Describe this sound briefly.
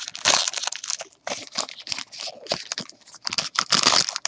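Trading-card pack wrappers crinkling and cards rustling as gloved hands open packs and handle the cards, a rapid run of short crackles.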